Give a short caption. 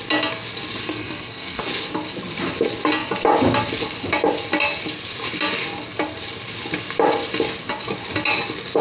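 Tomato pieces, shallots, garlic and green chillies sizzling in oil in a stainless steel pan while a spatula stirs them, scraping and knocking against the pan at irregular intervals.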